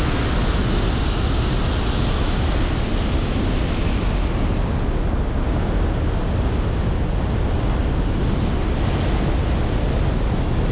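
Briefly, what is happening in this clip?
Steady road noise from a car driving: a low rumble of tyres on the road with wind across the microphone.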